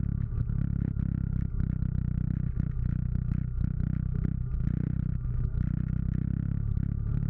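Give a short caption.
ATV engine running at a steady, low pace while crawling over a rocky trail, with frequent clatter and knocks from the machine jolting over stones.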